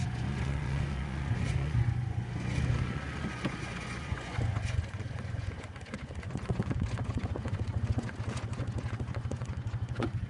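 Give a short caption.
Wind buffeting the microphone in an uneven low rumble, with the crunch and scuff of footsteps on a dry, leaf-strewn dirt trail.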